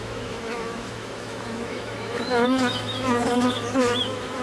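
Honey bees buzzing around an opened hive. There is a steady hum throughout, and from about halfway single bees pass close by, their buzz louder and wavering up and down in pitch.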